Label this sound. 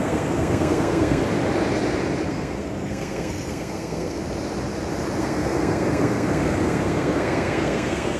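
ocean waves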